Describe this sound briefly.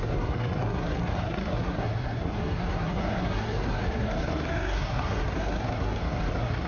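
Go-kart engine at speed.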